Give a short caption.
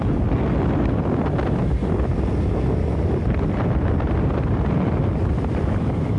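Wind buffeting the microphone of a camera riding in a moving vehicle, over a steady low rumble of engine and road.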